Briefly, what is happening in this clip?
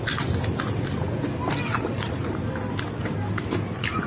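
Close-up mouth sounds of a person eating chicken curry and rice by hand: soft chewing with scattered short clicks and smacks, all fairly faint.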